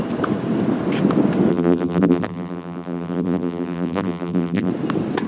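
Tennis ball being hit back and forth in a rally on a hard court: several sharp pops of racket strikes and ball bounces, unevenly spaced, over a steady low rush of wind noise on the microphone.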